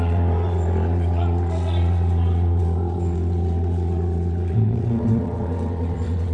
vir2Ual3 - Vir2Ual testosterone filled bodies playing with bass
OH, USA